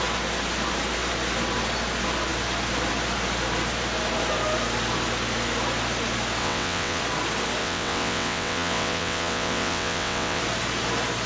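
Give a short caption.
Steady rushing of a waterfall and river, with a faint low hum underneath from the train crossing the trestle above.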